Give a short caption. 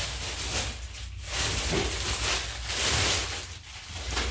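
Rummaging through a cluttered storage unit: plastic trash bags rustling and crinkling as items are shifted and bagged, with several sharper knocks and thumps of objects being moved. A steady low hum sits underneath.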